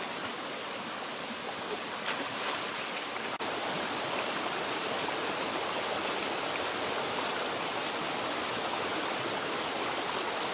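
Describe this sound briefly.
Shallow rocky stream running steadily.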